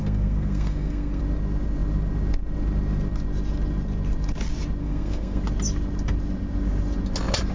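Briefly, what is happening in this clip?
Scattered clicks and knocks.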